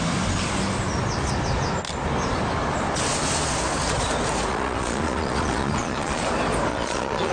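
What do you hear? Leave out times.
Steady rumble of road traffic from a busy roundabout, with small birds chirping and singing over it.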